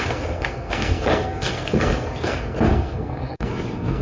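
Toasted dried chiles being picked off a griddle by hand: a few light taps and dry rattles, the loudest about two and a half seconds in.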